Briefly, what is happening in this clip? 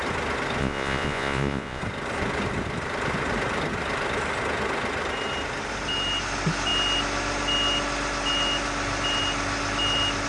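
Diesel engines of a sugar beet cleaner-loader and waiting trucks running steadily.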